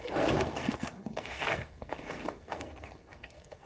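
Plastic wrap and foam packaging crinkling and rustling as they are handled and cut open, with two louder rustles in the first two seconds and fainter rustling after.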